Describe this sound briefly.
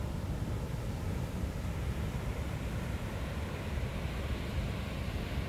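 Waterfall: a heavy flow of muddy water pouring over a wide weir and churning in the pool below, a loud, steady rush with a deep low rumble.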